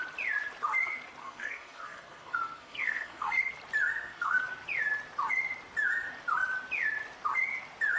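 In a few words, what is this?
bulbul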